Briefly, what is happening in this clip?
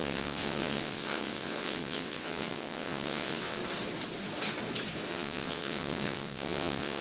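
Steady hiss of rain.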